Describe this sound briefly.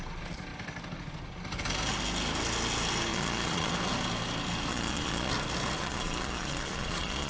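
Go-kart's Honda GX200 single-cylinder engine running, with a low, even rumble.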